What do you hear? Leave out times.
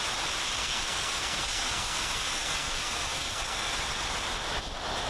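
Steady rush of wind buffeting the microphone of a camera carried on a Sky Climber aircraft in flight.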